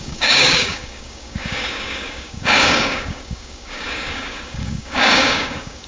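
A person breathing into a close-held vocal microphone: three faint breaths, about two and a half seconds apart.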